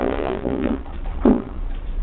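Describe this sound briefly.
Handling noises in a small room as objects are moved about.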